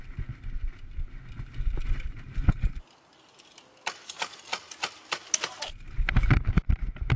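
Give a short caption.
Mountain bike ridden fast over a bumpy lawn, heard from a handlebar-mounted camera.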